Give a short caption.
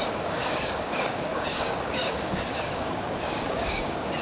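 A chorus of many birds calling at once: short, high chirping notes in quick clusters, overlapping with one another, over a steady low background hum.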